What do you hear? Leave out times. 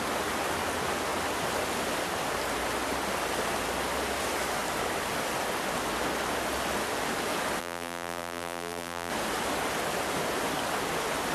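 A river riffle rushing steadily over rocks, a constant even rush of fast water.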